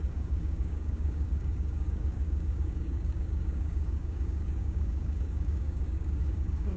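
Bus engine running with a steady low rumble, heard from inside the passenger cabin.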